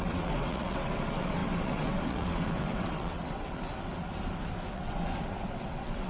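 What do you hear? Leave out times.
Volkswagen 26.330 OTA city bus's rear-mounted diesel engine running as the bus drives, heard from inside the cabin.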